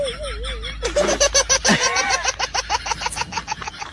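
People laughing: a long run of quick, repeated ha-ha pulses that starts about half a second in, after a wavering tone dies away.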